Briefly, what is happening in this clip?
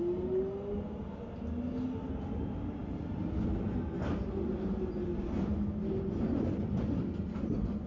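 London Underground 1996 Tube stock train accelerating from a standstill.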